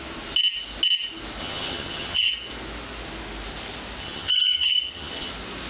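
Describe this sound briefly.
Radar detector alert.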